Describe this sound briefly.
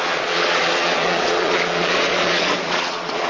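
Four speedway motorcycles racing, their 500cc single-cylinder methanol engines at full throttle.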